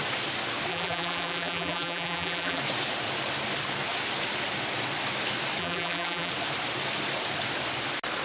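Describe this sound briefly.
Steady, even rushing noise throughout.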